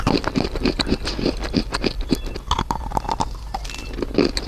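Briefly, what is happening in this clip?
Close-miked biting and chewing of chunks of white khadi clay: dry, irregular crunches and crackles as the clay breaks between the teeth.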